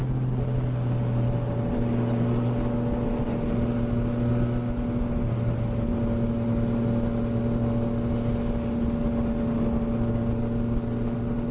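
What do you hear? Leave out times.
Yamaha XSR900's inline three-cylinder engine pulling at highway speed, heard from the rider's position over steady wind rush.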